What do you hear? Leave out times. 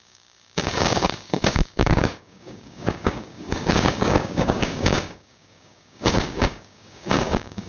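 Handling noise: fingers and cloth rubbing and bumping against the recording device's microphone, irregular crackling scrapes and knocks in clusters with short pauses between them.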